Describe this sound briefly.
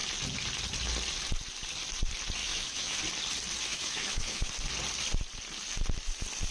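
Chicken pieces frying in hot oil on a tawa griddle.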